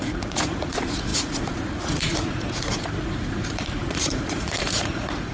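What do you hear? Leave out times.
Paper being folded and creased by hand: irregular sharp crinkles and snaps of stiff paper, over a faint steady hum.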